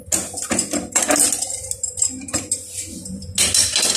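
Irregular metallic clicks and taps of pliers and fingers on the adjusting bolt and nuts of a sewing-machine clutch motor's mount, as it is loosened to set the drive-belt tension. The loudest cluster of clicks comes near the end, over a faint steady hum.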